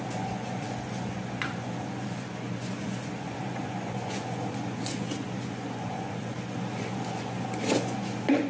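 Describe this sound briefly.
A steady mechanical hum.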